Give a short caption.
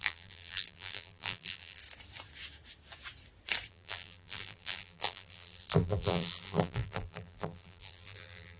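A deck of heart-shaped oracle cards being shuffled by hand.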